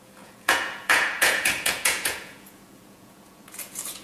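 A hen's egg tapped about seven times in quick succession against the rim of a glass bowl to crack its shell. Near the end come faint crackling clicks as the shell is pulled apart over the bowl.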